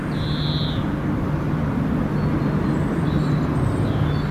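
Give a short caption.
Steady low drone of the distant double-headed Class 66 diesel locomotives on approach; each locomotive has a two-stroke V12 engine. Birds call over it.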